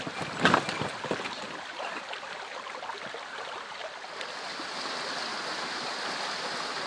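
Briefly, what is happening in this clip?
Mountain stream running over rocks.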